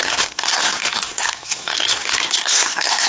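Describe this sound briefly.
Thin clear plastic toy bag crinkling as hands open it and pull a plastic figure out.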